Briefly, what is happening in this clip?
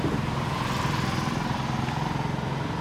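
A road vehicle's engine passing nearby.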